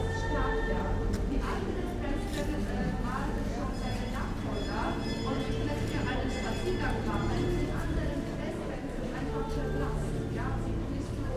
Święta Lipka, Poland, church yard
people coming out of church after the concert
12 August 2014